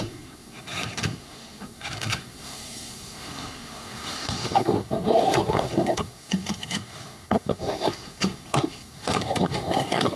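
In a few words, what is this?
chisel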